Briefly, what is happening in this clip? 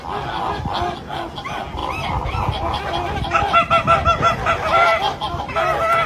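A flock of white domestic geese honking.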